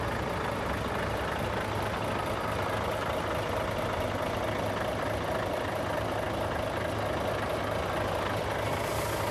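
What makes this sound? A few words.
truck engine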